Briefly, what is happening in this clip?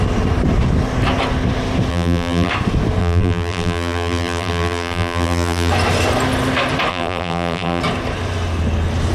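Hydraulic excavator's diesel engine running, swelling and easing several times as the machine works.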